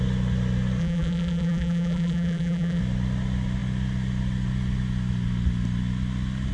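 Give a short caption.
Engine of a six-wheeled off-road truck running hard under load as it climbs a muddy trail. It starts after a moment of silence.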